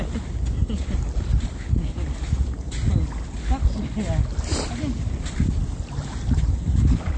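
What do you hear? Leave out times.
Wind buffeting a phone's microphone outdoors, a low, uneven rumble that rises and falls.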